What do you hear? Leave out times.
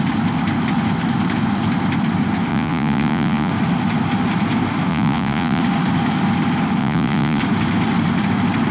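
John Deere C670i combine harvester running steadily under load as it cuts wheat: a continuous engine and threshing drone. It grows gradually louder as the machine comes closer.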